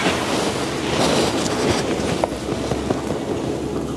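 Irregular rustling and rubbing of clothing and hat brims as people press together in a hug, with a few small clicks.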